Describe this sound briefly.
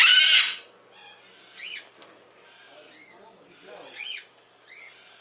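Cockatoos calling.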